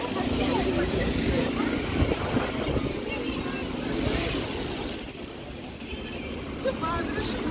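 Busy city street ambience: many people's voices talking at once over the low rumble of passing traffic, with one brief loud thump about four and a half seconds in.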